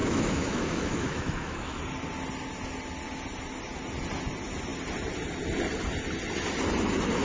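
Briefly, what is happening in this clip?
Sea surf breaking and washing through a breakwater of concrete tetrapods: a loud, continuous rushing that swells with each incoming wave and eases between them.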